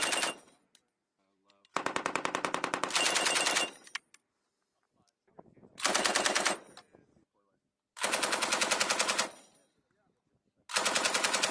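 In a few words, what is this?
machine gun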